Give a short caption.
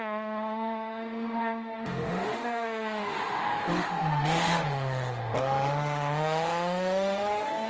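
Hillclimb race car engines revving hard, the engine note climbing and dropping again and again through the gear changes.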